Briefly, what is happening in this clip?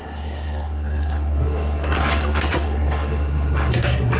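Irregular clicking and rattling, like hard plastic feeding-bottle parts knocking against the pot in boiling water, comes in clusters over a low, steady rumble.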